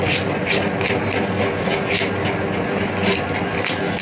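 Hairdressing scissors snipping through straight hair, a short cut at a time as sections are combed out. There are about seven irregular, crisp snips, the loudest just after two seconds.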